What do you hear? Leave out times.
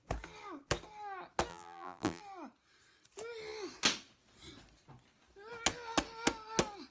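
A staged toy fight: repeated sharp whacks and knocks of toys striking each other, mixed with short high cries that fall in pitch.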